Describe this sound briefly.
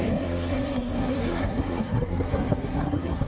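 Outboard motor of a small motorboat running steadily under throttle.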